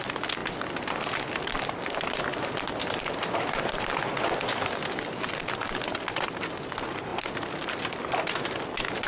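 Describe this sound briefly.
Wood fire burning in a wood stove, crackling with irregular sharp pops and snaps over a soft hiss.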